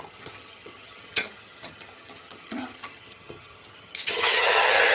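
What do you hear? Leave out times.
Plastic vacuum-cleaner parts knocked and clattered in a tub.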